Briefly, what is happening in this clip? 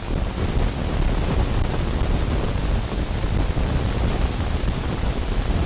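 Road and wind noise of a car driving at highway speed: a loud, steady rush heaviest in the low end, fluttering slightly in level.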